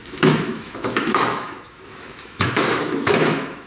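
Engine wiring harness being handled and laid out on a car's sheet-metal panel: cable and plastic connectors clattering and rustling against the metal. The handling comes in three sudden clattering rustles, one about half a second in and two close together near three seconds.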